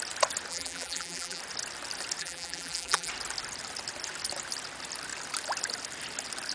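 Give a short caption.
A thin spout of spring water falls into a pond, making a steady trickling splash with scattered small drips plinking on the surface.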